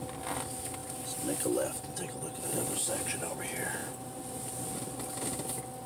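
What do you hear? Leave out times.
Low, steady car-cabin rumble with a faint constant hum and occasional small clicks and knocks.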